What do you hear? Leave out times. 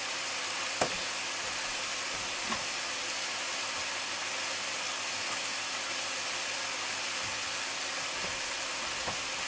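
Cabbage and minced beef sizzling in a frying pan, a steady hiss, with three light knocks.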